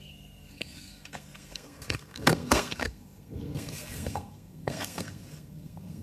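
A cardboard shipping box being handled and turned over, giving scrapes, rustles and a few sharp knocks that are loudest between about one and a half and two and a half seconds in. A low steady hum runs underneath.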